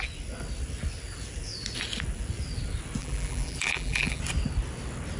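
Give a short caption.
Small toy figurines being handled on a concrete floor.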